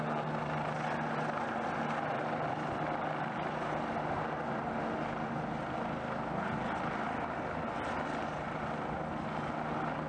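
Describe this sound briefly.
Bell 429 twin-turbine helicopter hovering low and setting down to land.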